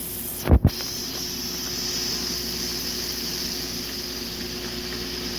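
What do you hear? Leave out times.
Breville Barista Express steam wand venting steam as it is tested.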